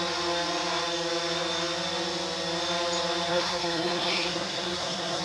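DJI Phantom 4 Pro quadcopter hovering on V2.0 low-noise propellers: a steady propeller hum with several tones stacked together, running about 9 to 10 decibels lower than on its stock propellers.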